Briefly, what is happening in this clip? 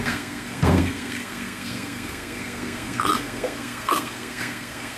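A woman drinking from a glass.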